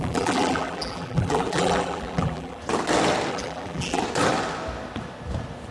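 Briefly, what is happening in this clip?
Squash rally.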